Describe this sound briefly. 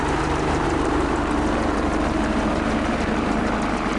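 Medical helicopter's turbine engine and rotor running loud and steady as it lifts off from a field and climbs overhead.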